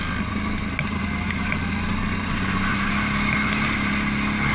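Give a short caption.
ATV engine running at a steady, moderate pace, with occasional sharp clicks and knocks from the machine over rough ground.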